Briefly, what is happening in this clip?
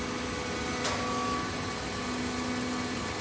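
Automatic horizontal hydraulic baler running, its hydraulic pump motor giving a steady hum with held tones.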